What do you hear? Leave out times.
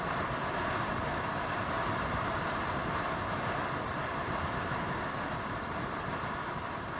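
Motorcycle engines and traffic noise, steady and unbroken, without distinct revs or sudden sounds.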